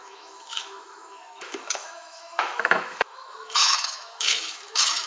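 Espresso tools being handled at a coffee grinder: a run of short clinks and clatters of small metal and plastic parts, coming thicker in the second half.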